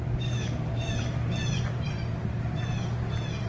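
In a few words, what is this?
crow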